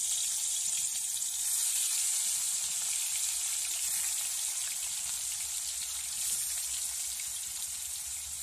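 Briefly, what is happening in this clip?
Turmeric-and-salt-rubbed pona (carp) fish steaks sizzling in hot refined white oil in a kadai.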